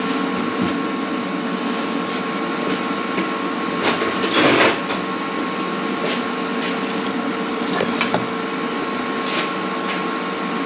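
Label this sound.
welder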